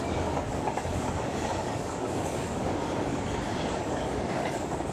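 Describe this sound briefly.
Double-stack container well cars rolling past: a steady, loud rumble and clatter of steel wheels on the rails, with many sharp clicks scattered through it.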